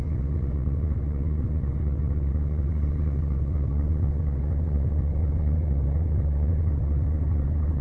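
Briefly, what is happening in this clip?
Scania S 500's 13-litre inline-six diesel idling, a steady low rumble heard from inside the cab.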